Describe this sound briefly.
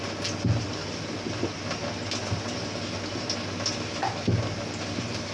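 Kitchen utensils knocking and clattering against a plate as puri dough is rolled out by hand.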